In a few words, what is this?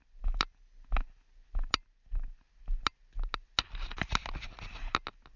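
footsteps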